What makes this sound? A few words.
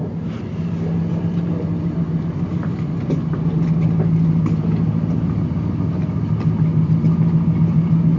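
motorcycle engine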